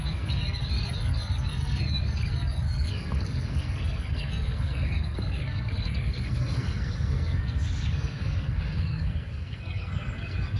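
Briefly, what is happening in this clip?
Outdoor park ambience: a steady low rumble with many small bird chirps scattered throughout.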